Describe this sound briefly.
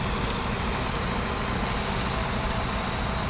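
Concrete transit mixer truck running steadily, its drum turning as it discharges concrete down the chute.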